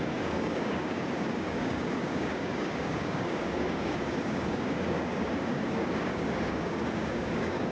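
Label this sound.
freight train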